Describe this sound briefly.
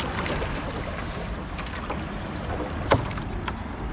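Shallow seawater sloshing and splashing around someone wading, with wind rumbling on the microphone.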